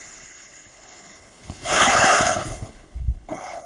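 A man, out of breath, lets out one loud huffing breath about two seconds in, followed by a low thump.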